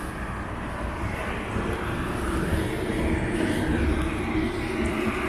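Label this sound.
engine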